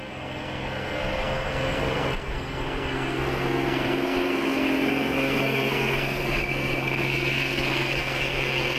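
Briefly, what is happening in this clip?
Semi truck's diesel engine working hard under full load as it pulls a weighted sled down the track, loud and steady with the load building.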